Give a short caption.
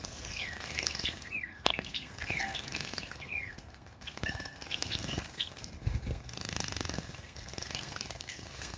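Java sparrows bathing in shallow water dishes: wings fluttering and splashing the water.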